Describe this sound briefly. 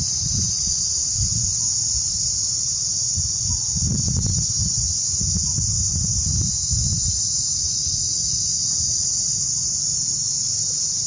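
A loud, steady, high-pitched insect chorus.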